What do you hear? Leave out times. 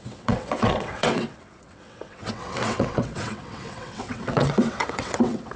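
Irregular plastic clicks and knocks with light metallic rattles as metal drill bits are handled and pulled from the plastic holder of a Bosch X50Ti drill-bit set case.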